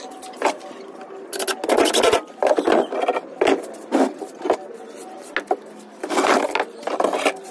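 Irregular knocks and clatter of metal bar clamps and hand tools being handled against plywood shelf panels, with a cluster of loud rattling knocks about one and a half to two and a half seconds in and another about six and a half seconds in.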